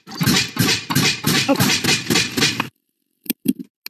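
Dense, noisy computer-played video audio with a rapid ripple, cutting off suddenly just under three seconds in, followed by a few short clicks.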